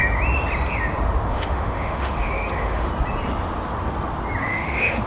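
Steady outdoor background noise with a bird singing a few short phrases in the distance: near the start, about halfway and near the end.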